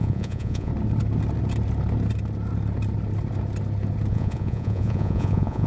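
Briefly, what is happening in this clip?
Cessna 172's piston engine running at low power, propeller turning, heard from inside the cockpit as the plane taxis on a grass strip.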